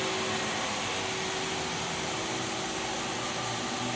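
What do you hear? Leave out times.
Steady machine hum with a few faint steady tones from a powered-up You Ji YV-1200ATC CNC vertical boring mill.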